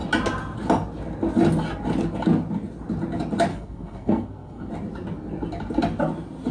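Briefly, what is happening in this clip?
Hands fitting a part inside a microwave oven's sheet-metal chassis: irregular metallic clicks, knocks and scraping.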